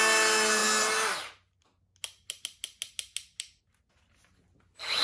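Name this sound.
hand planer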